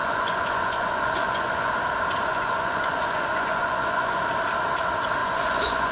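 Small knife peeling a raw potato: faint, irregular little clicks and scrapes of the blade through the skin, over a steady hum.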